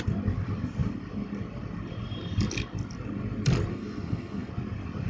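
A few keyboard key clicks while code is typed, the loudest a single sharp click about two-thirds of the way through, over a steady low background rumble.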